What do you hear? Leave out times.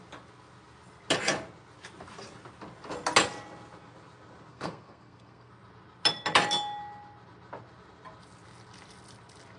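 Scattered clinks and knocks of ceramic bowls and a metal spoon being picked up and set down, a few of them ringing briefly, with long quiet gaps between.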